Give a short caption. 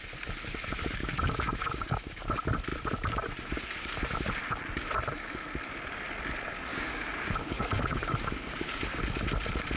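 Mountain bike descending a dirt trail, heard from a helmet camera: wind rushing over the microphone, with the bike rattling and knocking over the bumps. An on-and-off high buzz comes and goes.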